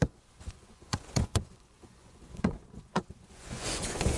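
A series of sharp knocks and taps as fishing tackle is handled against a plastic kayak, ending in a rustling hiss in the last second.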